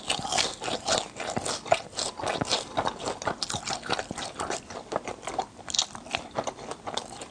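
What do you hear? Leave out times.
Close-miked crunching and chewing of crisp fried churros: repeated bites and dense, irregular crunches all through.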